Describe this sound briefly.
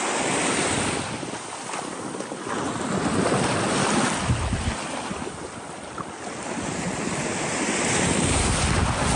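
Small Gulf of Mexico waves washing up and receding on a sandy shore.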